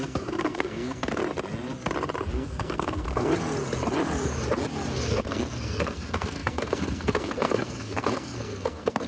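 Modified cars, a Mercedes and Honda Civic EK and EG hatchbacks, revving repeatedly, the engine pitch climbing again and again while the exhausts fire off rapid cracking pops and bangs: deliberate backfiring.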